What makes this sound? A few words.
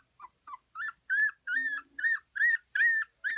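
puppy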